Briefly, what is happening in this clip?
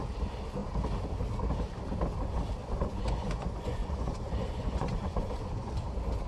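Pedal-powered paddle boat under way: the steady churning of its paddle wheel and pedal drive, mixed with wind buffeting the camera microphone.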